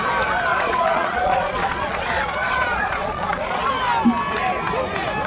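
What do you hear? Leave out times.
Spectators in a grandstand shouting and cheering on runners, many voices overlapping at once.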